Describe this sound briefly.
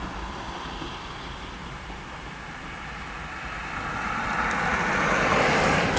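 A car passing close by.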